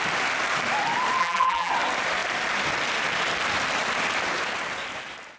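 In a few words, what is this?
applause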